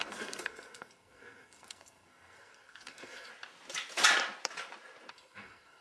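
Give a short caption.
Airsoft guns firing in long rapid bursts, a dense clatter of shots. Faint scattered clicks come first.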